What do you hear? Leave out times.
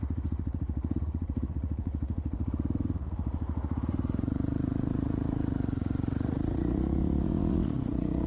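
KTM 450 EXC dirt bike's single-cylinder four-stroke engine under way.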